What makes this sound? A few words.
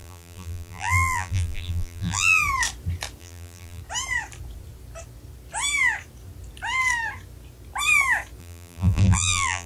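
kitten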